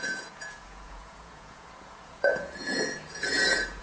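Ceramic mugs being set down and moved on a wooden floor: one sharp clink about two and a half seconds in, with fainter clinks before it and softer, ringing handling sounds after it.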